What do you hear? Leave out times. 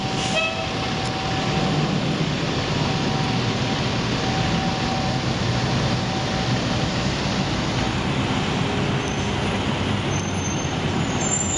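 Fire ladder truck's engine running steadily as the truck rolls out, mixed with street noise.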